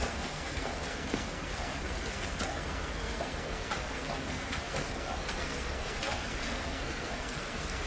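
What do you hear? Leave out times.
Steady rain falling.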